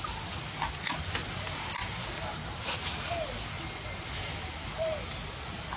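Outdoor forest ambience: a steady high hiss with a few sharp clicks, the two loudest about a half and one and a half seconds in, and a couple of faint short chirps later on.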